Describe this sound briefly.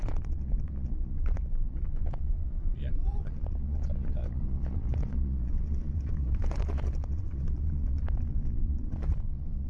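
Steady low rumble of a car's tyres and engine heard from inside the cabin while cruising at highway speed on a bridge.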